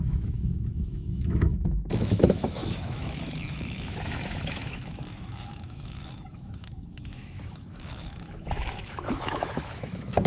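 Spinning reel being cranked to retrieve line, a mechanical whirring with many small clicks, followed by a few clattering handling knocks near the end.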